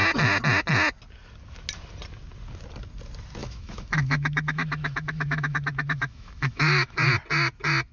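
Mallard hen duck call blown close by, calling to circling mallards: the tail of a descending run of quacks ending about half a second in, then a fast feed chatter over a steady low note, then a cadence of separate loud quacks near the end.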